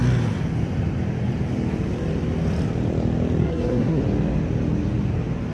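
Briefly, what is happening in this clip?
Vehicle engine idling with a steady low rumble.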